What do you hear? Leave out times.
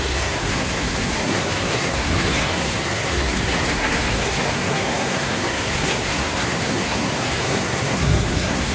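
Heavy rain pouring down in a storm, a steady dense hiss.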